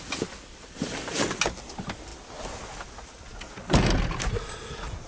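Knocks, clicks and rustling as gear is handled in the cab of an off-road vehicle with its door open, with one loud thump about three and a half seconds in.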